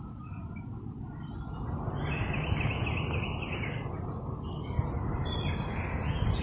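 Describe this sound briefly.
Outdoor ambience.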